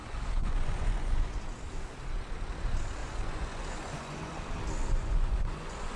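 Cars passing close by one after another in slow traffic, their engines and tyres making a steady, deep rumble.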